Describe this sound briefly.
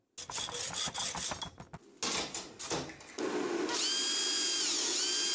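A hacksaw cutting through steel threaded rod in a vise with a few rhythmic strokes.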